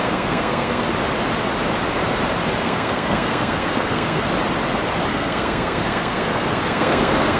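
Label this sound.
waterfall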